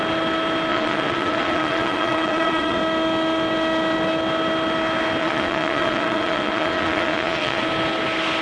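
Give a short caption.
Electric motor and propeller of a foam RC plane, heard from a camera mounted on its nose: a steady whine at one unchanging pitch.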